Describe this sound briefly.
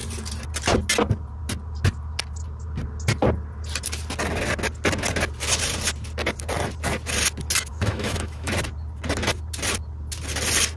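Hammer striking a thin strip of sheet metal on a workbench.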